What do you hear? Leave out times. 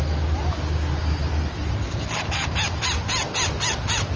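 Greater coucal nestling begging calls.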